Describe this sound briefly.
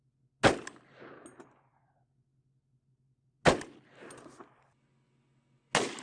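A 10mm TNW Aero Survival pistol-braced carbine with a 10.25-inch barrel fires 180-grain rounds.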